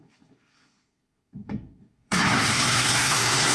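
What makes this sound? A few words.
circular saw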